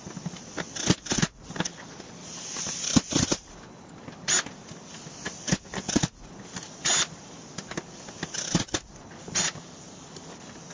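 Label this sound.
rivet gun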